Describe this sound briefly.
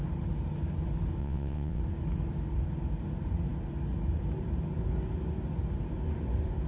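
Airbus A320 cabin noise while taxiing: a steady low rumble from the engines and the wheels rolling on the taxiway, with a steady hum.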